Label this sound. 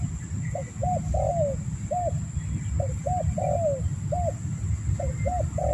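dove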